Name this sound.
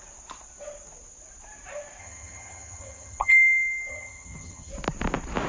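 ding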